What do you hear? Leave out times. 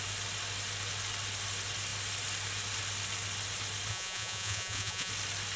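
Veal steaks sizzling steadily in olive oil on a very hot ridged grill pan: an even hiss with a steady low hum underneath.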